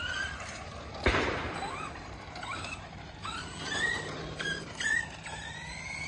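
Electric motor of a radio-controlled dirt modified car whining up and down in pitch in short bursts as the throttle is blipped, ending in a longer rising whine as it speeds up. A single sharp knock about a second in.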